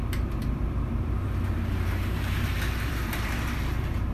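Model steam locomotive running along the track under power, a steady low hum with a few light clicks, getting louder as it passes close about two to three seconds in. It is running smoothly now that its loose connecting rod has been tightened.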